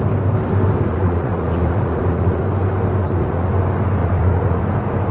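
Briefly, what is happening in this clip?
Steady outdoor background: a constant high-pitched insect drone over a low hum.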